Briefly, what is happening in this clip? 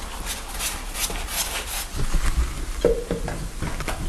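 Paintbrush strokes rubbing and scrubbing paint across a stretched canvas, with scattered clinks and knocks.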